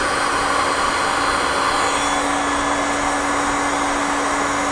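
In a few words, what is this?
heat gun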